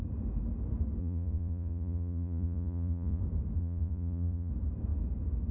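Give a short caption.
Airliner cabin noise as the plane rolls along the runway for takeoff: a loud, steady deep rumble of the jet engines and wheels, with a faint steady high whine above it.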